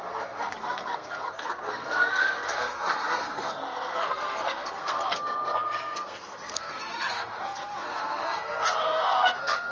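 A crowded flock of laying hens clucking all at once, many overlapping calls, loudest near the end.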